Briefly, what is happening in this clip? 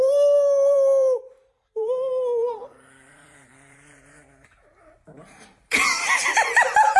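Chihuahua vocalizing: two long, steady howling whines, a faint low growl.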